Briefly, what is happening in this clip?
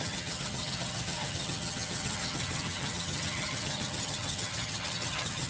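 V8 engine of a Chevrolet C10 squarebody pickup idling with a misfire, running on seven cylinders.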